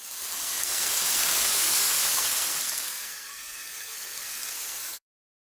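Steady rushing hiss of rain, swelling over the first two seconds, easing, then cutting off suddenly about five seconds in.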